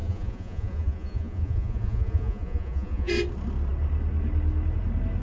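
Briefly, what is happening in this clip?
Coach bus engine and road noise heard from inside the driver's cab, a low steady rumble that swells at times.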